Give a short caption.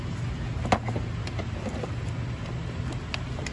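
Plastic battery-box cover of a Volkswagen Golf Mk6 GTI being handled and worked loose by a gloved hand, giving a few scattered sharp plastic clicks and knocks over a steady low hum.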